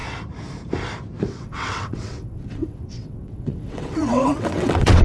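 A man gasping for breath in a quick run of short, ragged breaths, with a knife lodged in his chest. About four seconds in comes a short moan, then a heavy thump just before the end.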